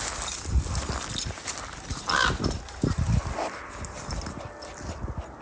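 Common raven giving a loud croaking call about two and a half seconds in, with a fainter call about a second later, over low irregular thumps of footsteps.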